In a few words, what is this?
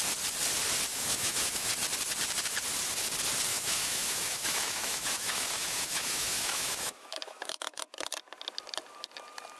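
angle grinder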